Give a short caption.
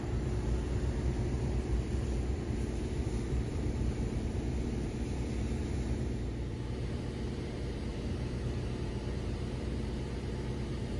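Steady low drone of car wash machinery, heard through a window pane.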